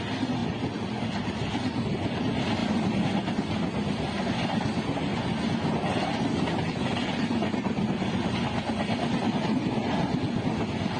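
LHB passenger coaches of an express train passing at speed close by: a loud, steady rush of wheels on rails.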